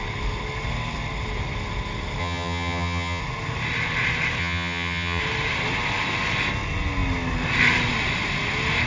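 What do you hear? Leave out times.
Jet ski engine running at speed, its pitch rising and falling with the throttle, over a steady rush of water and wind.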